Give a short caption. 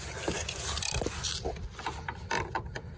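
Scattered small clicks and rubs of a plastic wiring-harness connector being handled and worked through the hole in a car door's mirror mount.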